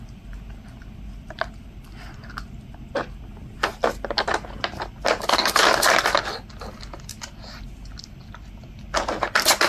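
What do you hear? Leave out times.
A puppy rooting through a plastic food puzzle toy, knocking and sliding its plastic pieces with her nose and crunching the food she finds.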